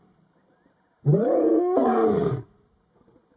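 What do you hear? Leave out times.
Male lion roaring a full bout.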